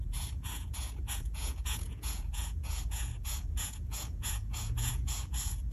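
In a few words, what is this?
marker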